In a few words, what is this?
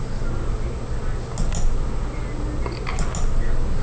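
computer clicks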